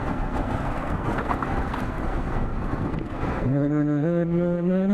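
Honda CBR150R's single-cylinder engine under way on a dirt track, at first buried in wind and road noise. Near the end the engine note comes through clearly and rises as the bike accelerates.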